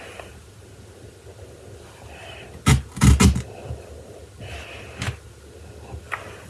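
A few short clicks and knocks from craft items being handled on a table, the loudest a quick cluster about two and a half to three seconds in, with single lighter clicks later on.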